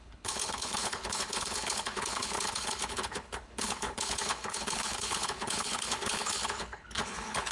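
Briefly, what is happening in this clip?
1970 Royal Sprite manual portable typewriter, built by Silver-Seiko, being typed on at speed: a fast, snappy run of key strokes, the type bars striking a fairly hard platen. The typing stops for a few brief pauses.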